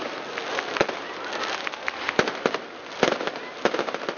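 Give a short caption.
Aerial fireworks display.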